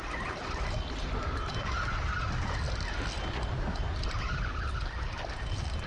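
Wind buffeting the camera microphone in a loud, uneven low rumble, with choppy sea water washing around a kayak.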